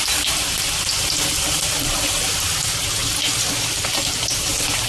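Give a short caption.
Wonton parcels deep-frying in hot oil in an aluminium wok over medium heat: a steady sizzle with scattered crackles and pops. A metal spatula knocks against the pan a couple of times as the pieces are turned.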